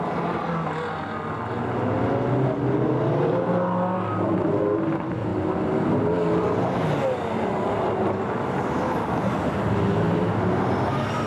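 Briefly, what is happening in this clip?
Ferrari and other sports-car engines revving and accelerating past one after another, the pitch climbing through each gear and dropping at the shifts, with several cars overlapping.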